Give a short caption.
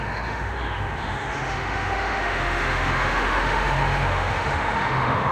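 Road traffic: a car passes on the road.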